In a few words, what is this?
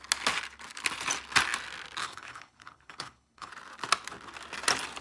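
plastic packaging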